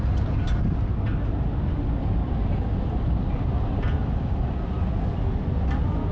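Steady low rumble of city ambience, with faint distant voices and a few light clicks.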